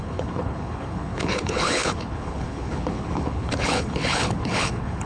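Cordless drill/driver spinning in short whirring bursts as it backs out the 5/16 screws holding a welder's control panel. There are about five bursts, and the loudest and longest comes about a second in.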